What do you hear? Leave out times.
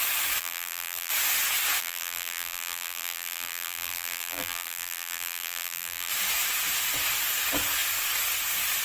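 Chicken pieces sizzling in olive oil with browned garlic and onions in a frying pan, stirred with a wooden spatula: a steady frying hiss.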